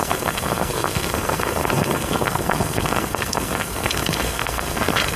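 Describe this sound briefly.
Spicy seafood ramyeon broth boiling hard in a wide pan, a steady bubbling and spattering like rain.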